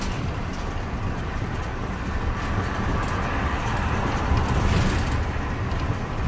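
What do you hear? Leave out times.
Interior noise of a Hyundai natural-gas town bus under way: a steady low engine and road rumble, with a few short knocks from the cabin.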